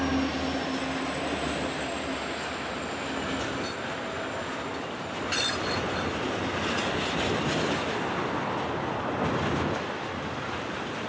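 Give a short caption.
Double-stack intermodal freight train rolling past with a steady rumble and clatter of steel wheels on the rail.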